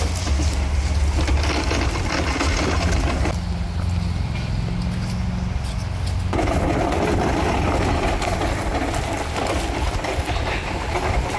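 A petrol push lawn mower wheeled by hand with its engine off, its wheels rolling over grass and a garden path and its plastic grass catcher rattling, with a louder knock about six seconds in.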